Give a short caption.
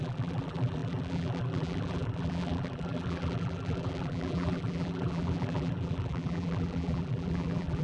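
Mazda RX-8's twin-rotor Renesis rotary engine pulling under load, heard from inside the cabin over steady tyre and wind noise.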